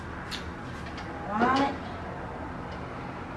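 Beaten egg cooking in a hot nonstick sandwich grill: a steady faint sizzle with a few small crackles. A brief voiced sound comes near the middle.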